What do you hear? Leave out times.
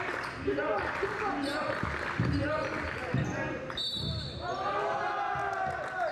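Basketball dribbled on a hardwood gym floor, with players' and spectators' voices echoing in the gym.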